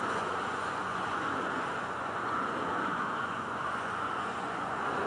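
Boeing 747-400's four jet engines at takeoff thrust as the airliner accelerates down the runway: a steady, even rush of engine noise.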